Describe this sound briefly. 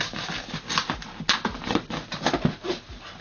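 Corrugated cardboard shipping box being torn open by hand: an irregular run of ripping, crackling tears and scrapes as the flaps are pulled apart.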